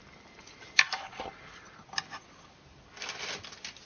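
A plastic MRE spoon being set down on a plastic meal tray: a few light clicks and taps, the loudest about a second in, with a soft handling rustle near the end.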